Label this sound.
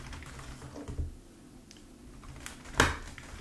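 slime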